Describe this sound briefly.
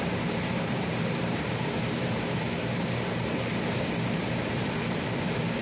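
Steady low hum and constant hiss of aquarium pumps, filters and ventilation running in a fish shop full of saltwater tanks.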